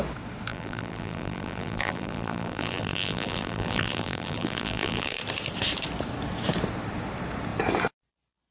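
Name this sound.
handling noise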